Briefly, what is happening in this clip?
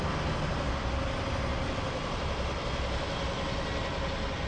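Semi-truck's diesel engine running at low speed, heard from inside the cab while it manoeuvres, a steady low rumble.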